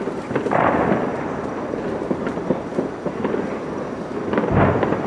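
New Year fireworks on the Taipei 101 tower: a continuous crackle of small bursts, with louder booms about a second in and again near the end.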